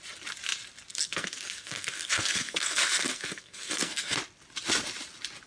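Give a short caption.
Plastic bubble wrap crinkling and rustling as it is worked off a hardcover book by hand, in irregular crackles.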